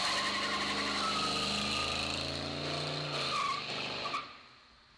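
1963 Chevy Impala Super Sport accelerating hard with its engine revving loudly and its tyres squealing in a burnout. The sound drops away sharply about four seconds in as the car turns off.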